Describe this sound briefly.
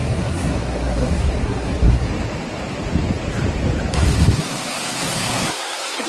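Wind buffeting the microphone in gusts over the wash of lake water against shoreline rocks.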